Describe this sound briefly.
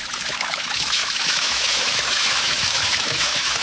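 Water and a mass of live magur catfish splashing as they are tipped from a styrofoam box into a concrete tank.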